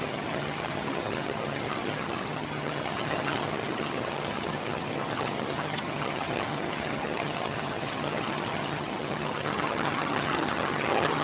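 Shallow, fast stream rushing over rocks: a steady wash of running water, with a single knock about three seconds in. It grows louder near the end with splashing as a wader ducks his face into the current.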